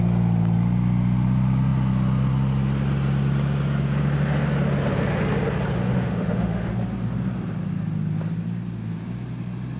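Off-road 4x4's engine idling steadily close by, growing quieter over the last few seconds.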